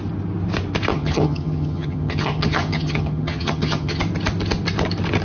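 A tarot deck being shuffled by hand: a run of quick, irregular card clicks and flutters that starts about half a second in and comes thicker in the second half.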